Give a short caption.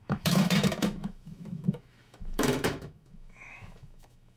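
Cardboard card box being handled and opened by hand.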